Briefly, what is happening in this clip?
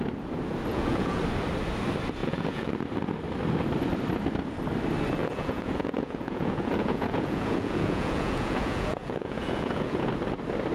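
Steady rushing wind noise on the microphone, with a faint murmur of voices and the low rumble of distant fireworks underneath.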